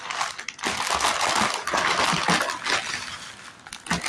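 Plastic crinkling and rustling as a plastic courier mailer is opened and a kurti in a clear plastic wrapper is slid out of it. The crinkling is dense for the first three seconds, then thins to a few scattered crackles near the end.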